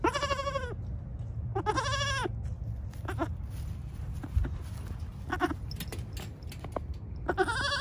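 Goats bleating: three long bleats, each rising then falling in pitch, and two short ones between them, over a steady low rumble.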